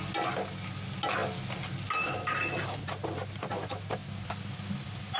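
Roasted dry fruits tipped from a steel bowl into a nonstick frying pan of pineapple pulp sizzling in ghee, then a wooden spatula stirring and scraping the pan in repeated short strokes. A steady low hum runs underneath.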